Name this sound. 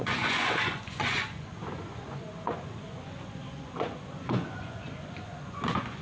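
shovel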